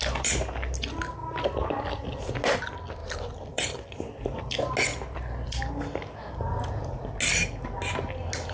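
A person eating homemade egg noodles: chewing, with many short, sharp clicks and clinks of a utensil against a plate scattered throughout.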